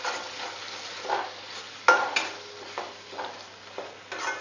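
Metal spatula scraping and stirring a thick masala with chopped tomato in a kadai, the mixture sizzling as it fries down. Irregular scrapes come about once a second, the loudest about two seconds in.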